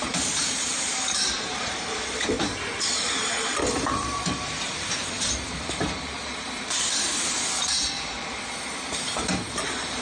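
PE film shrink-wrapping machine running steadily, with bottles knocking against each other and the guides as the conveyor carries them. Irregular knocks from the grouping and pushing mechanism mix with short hisses of compressed air from its pneumatic cylinders, every second or two.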